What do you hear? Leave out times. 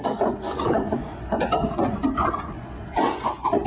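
Hand ratchet clicking in quick bursts with metal clinks as a socket on an extension turns an engine mount bolt.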